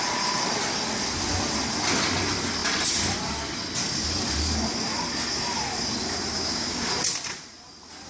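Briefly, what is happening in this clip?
Fanuc 420iF palletizing robot working through its stacking cycle.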